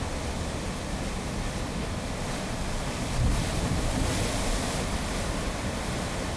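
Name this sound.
ocean waves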